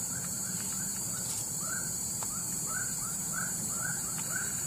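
Outdoor field ambience: a steady high-pitched insect drone, with a run of short chirping calls repeated about two or three times a second.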